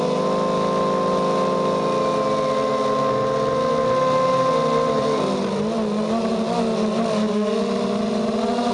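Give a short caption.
Blade 200QX quadcopter's four brushless motors and propellers buzzing steadily in flight, heard from the camera mounted on the craft.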